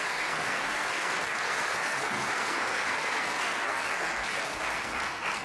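Audience applauding, dense and steady, then dying away near the end.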